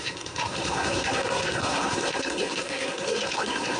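Single-cylinder 'Peter' diesel engine running steadily, driving a sugarcane crusher, with a fast, even chugging beat. Voices are faint in the background.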